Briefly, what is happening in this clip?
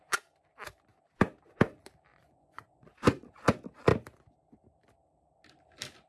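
Slime-filled rubber balloon being squeezed and handled: about a dozen sharp clicks and snaps at irregular intervals over a faint steady hum.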